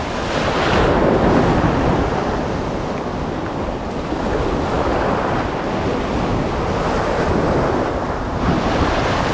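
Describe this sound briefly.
Choppy sea waves washing, with wind rumbling on the microphone.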